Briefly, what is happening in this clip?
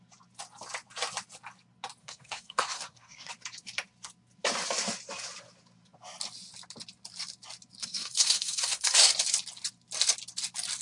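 Trading-card packs being opened by hand: a box cutter slitting the box.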